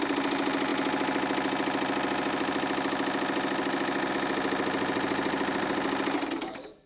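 Baileigh MH-19 power hammer in rigid mode with a beading die, hitting sheet metal with rapid short-stroke blows as a bead line is run into the panel. The fast, even hammering winds down and stops about six and a half seconds in.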